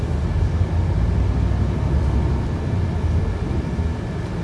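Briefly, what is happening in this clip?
Steady low rumble of a tour coach's engine, heard from inside the passenger cabin.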